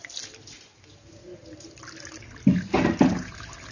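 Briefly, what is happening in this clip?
Water from a garden hose splashing and running over wet concrete steps, with drips and trickles.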